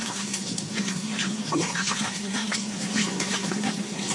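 Bacon sizzling in a skillet on top of a portable propane heater, with irregular crackles and pops of grease over a steady hiss. A steady low hum runs underneath.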